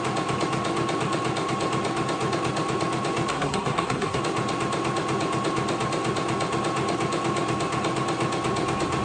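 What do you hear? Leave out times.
CNY E900 embroidery machine stitching a design: rapid, even needle strokes over a steady motor whine.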